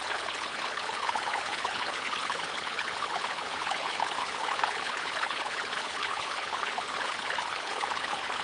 Aik Beck, Penrith, UK - Aik Beck water fall